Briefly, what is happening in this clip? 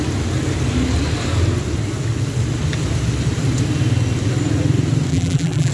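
Fish frying in oil in a large, wide street-stall pan, an even sizzle over a steady low rumble, with a few light clicks of metal spatulas against the pan.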